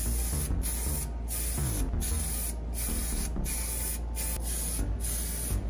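Aerosol can of primer spraying in a run of short bursts: a hiss that breaks off briefly between passes.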